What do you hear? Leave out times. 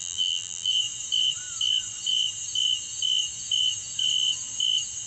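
Night insect chorus.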